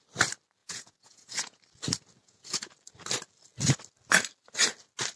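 Footsteps crunching on a gravel and dirt garden path, about two steps a second at a steady walking pace.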